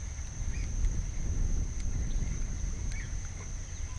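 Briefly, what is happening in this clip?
Low steady rumble of wind and water around a kayak.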